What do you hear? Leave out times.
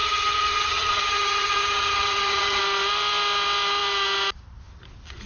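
Power drill running.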